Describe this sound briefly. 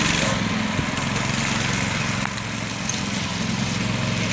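Small single-cylinder go-kart engine running as the kart drives over grass.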